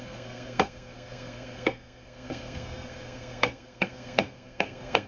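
Sharp knocks on the wooden support frame of the grow beds as it is worked on by hand: about eight short strokes at uneven spacing, coming closer together in the second half, over a steady low hum.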